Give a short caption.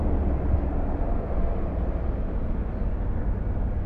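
Triumph Daytona 675R's three-cylinder engine idling steadily through an Arrow exhaust: an even, low rumble.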